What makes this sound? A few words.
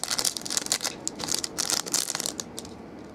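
plastic wrapper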